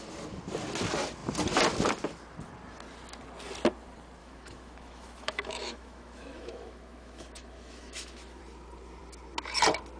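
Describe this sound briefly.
Irregular knocks, scrapes and rustles of a vintage sewing machine being handled.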